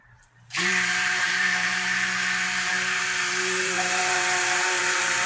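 Electric stick blender switched on about half a second in and running steadily, submerged in a bucket of oils and lye water, blending them into soap batter.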